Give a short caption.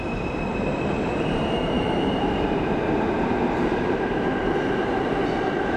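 Subway train approaching through the tunnel and entering the station.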